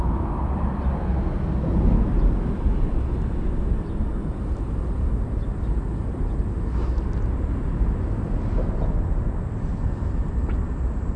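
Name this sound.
wind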